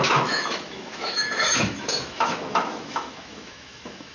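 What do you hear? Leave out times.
Oxy-acetylene welding torch hissing steadily at a weld joint.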